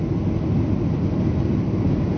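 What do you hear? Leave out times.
Cabin noise inside a Boeing 737-800 climbing out just after takeoff, its CFM56-7B engines at climb thrust: a steady, unbroken low rush of engine and airflow noise.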